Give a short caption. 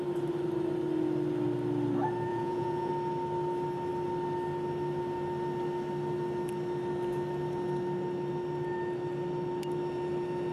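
Cabin noise inside a taxiing Airbus A319: a steady hum and rush from the idling jet engines and air conditioning, with several steady whining tones.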